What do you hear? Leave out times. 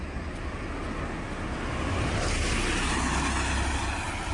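A vehicle passing close by.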